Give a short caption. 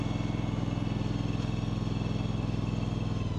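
Small engine of a walk-behind shed-moving machine running steadily, its pitch shifting as it works under load while driving up onto a truck bed. A higher whine rises and falls a few times over it.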